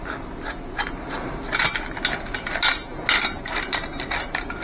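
Rhino USA collapsible survival shovel being folded down by hand: an irregular run of small metal clicks and clacks from its hinged blade and locking handle, with two louder clacks around the middle.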